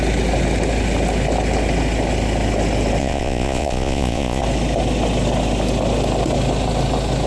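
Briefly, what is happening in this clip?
A vehicle engine running steadily at idle as a Ford Ranger pickup reverses slowly across gravel.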